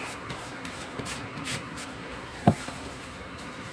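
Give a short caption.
A paintbrush spreading Mod Podge on cardboard: soft scratchy strokes and small taps.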